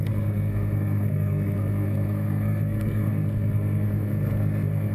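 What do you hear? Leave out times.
ATV engine running while riding.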